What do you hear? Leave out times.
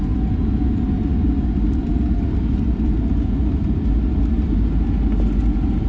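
Loud low rumble inside the cabin of a Boeing 757-300 rolling out on the runway just after touchdown. A faint jet-engine whine falls slowly in pitch as the engines spool down, and the roar eases gradually as the aircraft slows.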